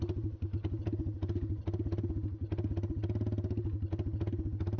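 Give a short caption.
Yamaha TimberWolf ATV's single-cylinder four-stroke engine running steadily with small rises and falls in engine speed. It has a loud exhaust from a rusting muffler, which the owner says makes it sound like a Harley.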